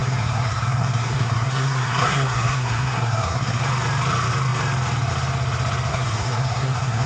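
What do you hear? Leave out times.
Kawasaki Barako III 175's fuel-injected single-cylinder four-stroke engine being kick-started cold: a few faint clicks and taps.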